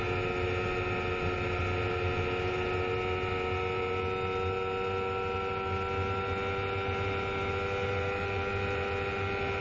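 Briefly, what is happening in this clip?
Honda CBR1000RR's inline-four engine running hard near 12,000 rpm.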